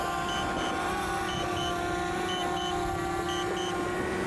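DJI Spark mini drone's propellers whining steadily as it hovers down to land. Over it, a low-battery alert sounds as pairs of short high beeps about once a second.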